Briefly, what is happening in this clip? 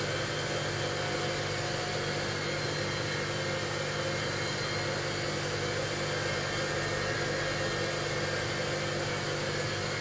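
Hard-drive spindle motor of a miniature disc sander running steadily, a constant whirring hum with a hiss, its platter spinning the sanding disc with nothing being sanded.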